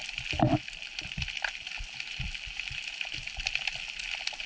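Underwater ambience: water moving around the diver, with scattered soft low knocks, a couple of louder ones about half a second in and near the end, and faint crackling throughout.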